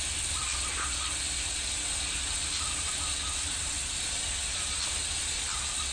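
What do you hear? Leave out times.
Steady hiss of a thin sheet of water trickling over a stone slab, with a few faint light splashes and ticks as a pied fantail bathes in it.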